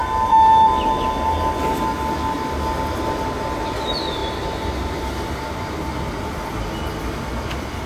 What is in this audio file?
Sound effects > Vehicles
alarm in the abandoned city
An explorer walks through an abandoned city while an alarm or signal sounds out of an empty building. The explorer stops and listens to the alarm. After the alarm stops, a bird chirps cautiously over the rising wind. Recorded with an iPhone and enhanced with BandLab. Originally a recording of a garbage truck backing up and then driving away.